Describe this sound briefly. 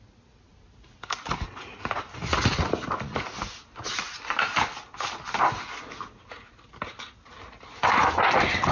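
Pages of a hardcover picture book being turned and handled.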